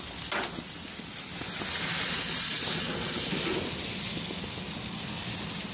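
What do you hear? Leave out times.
Striped bass sizzling on a barbecue grill, a steady hiss.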